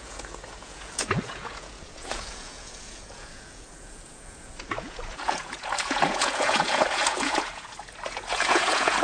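Water splashing that comes and goes from about five seconds in, loudest near the end where a hooked cutbow (cutthroat–rainbow hybrid) trout thrashes at the surface as it is reeled in close to shore. A single sharp click comes about a second in.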